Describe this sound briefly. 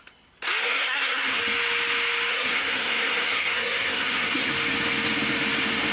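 Cordless drill boring into a steel door frame.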